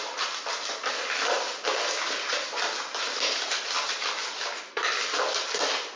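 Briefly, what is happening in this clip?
A spoon stirring egg and sugar in a plastic basin: fast, irregular scraping and clicking of the spoon against the bowl.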